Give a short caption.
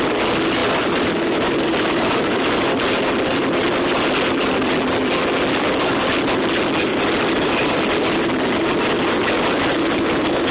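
A fireworks display going off continuously, its bangs and crackle merged into one loud, unbroken rushing noise.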